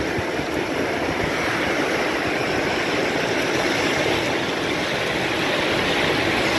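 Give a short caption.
Sea surf breaking and washing up a sandy shore close by, a continuous rush of water and foam.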